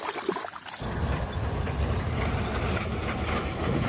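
Water sloshing as a toy is swished through it, then, about a second in, the sound of a real steam locomotive running along the track comes in abruptly: a loud, steady train noise that is heaviest in the low end.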